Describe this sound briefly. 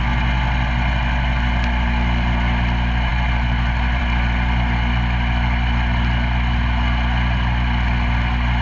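Coleman CT200U mini bike's 196cc single-cylinder four-stroke engine running at a steady speed.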